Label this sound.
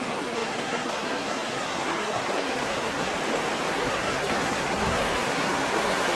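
river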